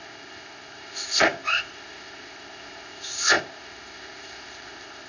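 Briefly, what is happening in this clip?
Chef's knife cutting through apple pieces and knocking on a plastic cutting board.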